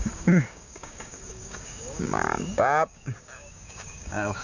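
Insects chirring steadily in a high, finely pulsing band, with loud excited exclamations from men's voices breaking in over it three times.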